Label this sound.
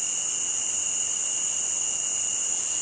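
insects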